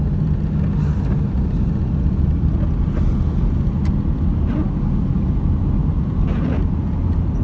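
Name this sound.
freight train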